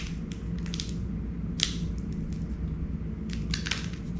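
Foil booster-pack wrapper being handled and torn open: a few short, irregular crinkles and rustles over a faint steady hum.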